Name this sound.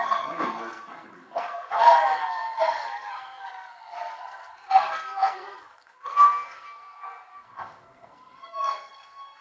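shouting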